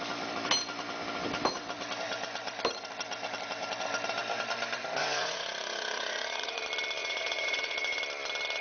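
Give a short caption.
Two-stroke gas-powered cut-off saw (K-saw) running.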